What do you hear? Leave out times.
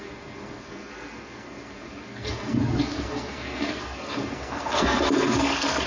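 Toilet flushing.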